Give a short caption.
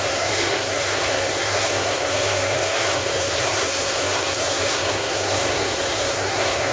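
Small tiller-steered outboard motor running at a steady cruising speed, with strong wind buffeting the microphone.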